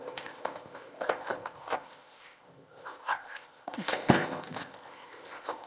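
Snap-off utility knife slitting the end of a cardboard box, heard as irregular scratchy cuts and clicks, with the box being handled and tapped about in a louder cluster of knocks about four seconds in.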